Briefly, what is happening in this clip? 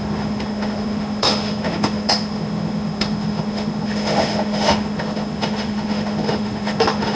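Folded cardstock papercraft pieces being handled and fitted together: scattered sharp taps, clicks and soft rustles as a card roof's slots are pushed onto the model's walls.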